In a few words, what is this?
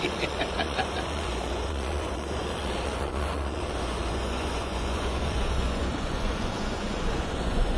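blowtorch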